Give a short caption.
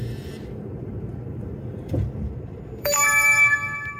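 Steady low rumble of road and engine noise inside a moving car's cabin.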